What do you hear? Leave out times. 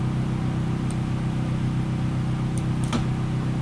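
Scattered computer mouse clicks and keyboard key presses, about half a dozen.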